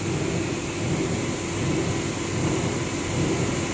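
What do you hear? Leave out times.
PP meltblown fabric machine running: a steady, even mechanical noise with a thin high whine over it.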